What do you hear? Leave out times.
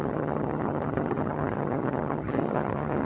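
Steady wind rush on an action camera's microphone on a bicycle riding at about 45 km/h, mixed with tyre noise on the asphalt.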